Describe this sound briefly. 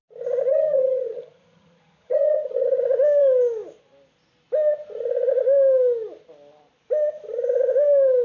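Male Barbary (ringneck) doves cooing.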